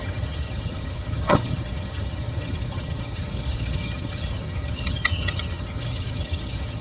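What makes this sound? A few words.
forest ambience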